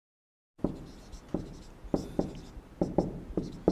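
Dry-erase marker writing on a whiteboard: a quick run of taps and short scratchy strokes as the tip touches down and drags. It starts a little under a second in, after a moment of dead silence.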